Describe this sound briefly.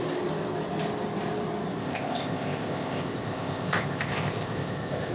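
A spoon stirring thick foamy slime in a plastic tub, knocking against the tub with a few sharp clicks.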